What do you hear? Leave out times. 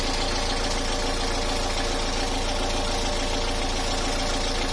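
Beta Marine 38 four-cylinder narrowboat diesel idling steadily, freshly started after an oil and filter change so the new oil can fill the filter.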